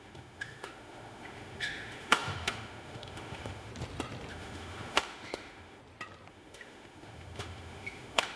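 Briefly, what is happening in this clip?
Badminton rackets striking the shuttlecock during a fast doubles rally.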